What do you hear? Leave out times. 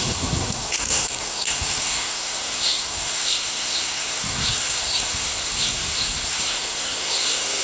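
Butane torch lighter lighting a cigar.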